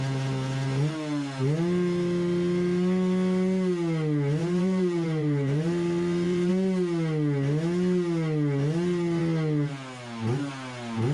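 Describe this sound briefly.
Small underbone motorcycle engine being revved by hand on the throttle: held at a raised speed.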